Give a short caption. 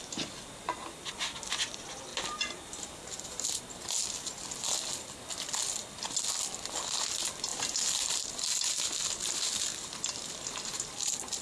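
Hands breaking and crumbling dampened matzo sheets into a bowl: a run of irregular crisp cracks and crunches.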